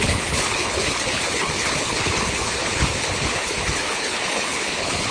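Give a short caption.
Water splashing steadily from the small bubbler jets of a tiered, tiled fountain and falling back into its basins, with a low rumble now and then.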